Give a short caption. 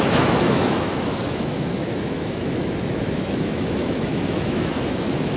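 Atlantic surf breaking on a sandy beach: a continuous wash of waves.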